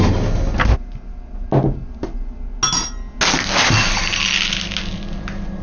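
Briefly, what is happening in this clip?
Household sounds in quick succession.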